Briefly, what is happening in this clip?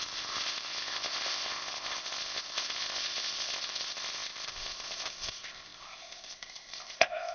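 Chicken jeon, a chicken and potato-starch pancake, frying in oil in a nonstick pan.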